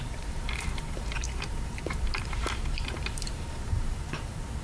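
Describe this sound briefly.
A child chewing candy, with scattered small crunches and mouth clicks at irregular intervals.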